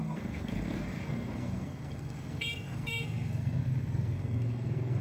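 Street traffic with a vehicle horn tooting twice in quick succession about two and a half seconds in, over a low engine hum that grows louder near the end.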